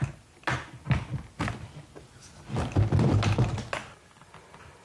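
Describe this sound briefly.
Irregular knocks and thumps from the wooden wall panels of a portable photo booth being handled and hooked together during assembly.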